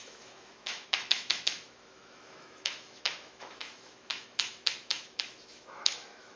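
Chalk on a blackboard while a formula is written: an irregular run of sharp taps as the chalk strikes the board, with short scratches between them.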